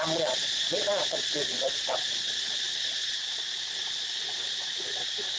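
Insects buzzing steadily in a high continuous drone. Over it, a few brief pitched calls in the first two seconds.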